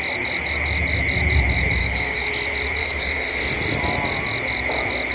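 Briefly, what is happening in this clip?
Night chorus of insects and frogs: a steady high, rapidly pulsing trill over a constant high buzz.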